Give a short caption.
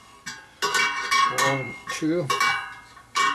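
Spoke wrench clinking on the steel spokes and nipples of a laced chrome motorcycle wheel as the spokes are tightened. There are several sharp metallic clinks at uneven intervals, each ringing briefly.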